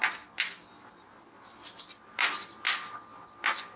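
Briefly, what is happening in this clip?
Chalk tapping and scratching on a chalkboard during handwriting: a string of short sharp taps.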